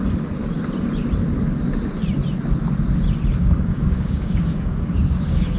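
Outdoor ambience of insects calling in a high buzz that swells and fades about once a second, over a steady low rumble.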